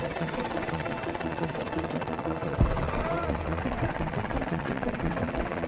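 Helicopter rotor and engine running steadily nearby, with voices over it and one sharp thump about three seconds in.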